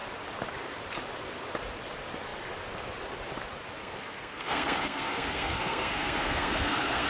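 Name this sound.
stream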